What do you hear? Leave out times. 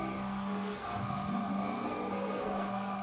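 Loud, ominous horror-film drone: a steady low tone under layered higher tones.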